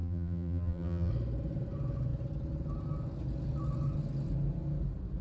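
Vehicle driving on a city road: steady low engine and road rumble with a steady hum over it. Three or four short, faint beeps come about a second apart in the middle.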